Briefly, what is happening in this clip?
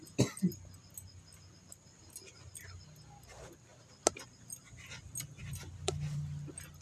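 Cow being hand-milked: faint, irregular spurts and ticks of milk streams hitting the vessel.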